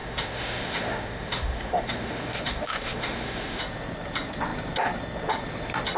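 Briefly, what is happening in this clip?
Scattered light clicks and taps of fingers handling the control unit's rotary switch and its freshly soldered wires, wiggling them to check that the joints hold. The clicks are spread irregularly.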